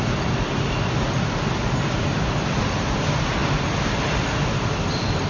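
Krones Contiform S stretch blow moulding machine running in production: a steady, even machine noise with no breaks.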